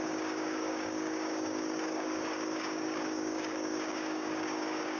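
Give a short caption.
Small step-through motorcycle's engine running at a steady cruise, one even drone, with wind rushing over the handlebar-mounted microphone.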